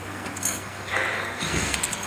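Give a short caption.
Injection molding machine running with a steady hum. Over it come scattered clinks and light knocks as moulded plastic lamp cup shells are handled at the open mold.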